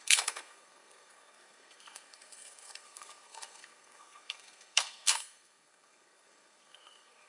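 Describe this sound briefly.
Dry sticks snapped by hand.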